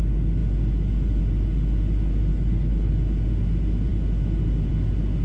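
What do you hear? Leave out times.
Steady in-flight cabin noise of a Boeing 737-800 heard at a window seat beside the wing: the low rumble of its CFM56 jet engines and rushing airflow, with a few faint steady whines above it.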